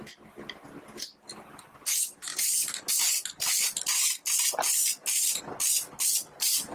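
Aerosol can of auto upholstery spray adhesive spraying in short, rapid hissing bursts, about three a second, starting about two seconds in.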